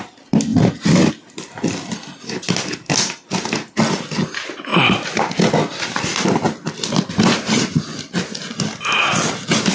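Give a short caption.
Kitchen knife sawing and slicing through layers of plastic packing tape and duct tape on a cardboard shipping box.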